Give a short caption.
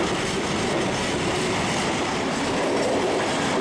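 Container freight wagons rolling past, a steady rumble of steel wheels on rail with the clickety-clack of wheels crossing rail joints.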